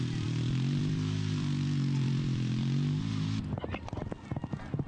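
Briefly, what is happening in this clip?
A small ATV (four-wheeler) engine running under load, its pitch rising and falling over and over as it is driven around the poles pulling an arena drag.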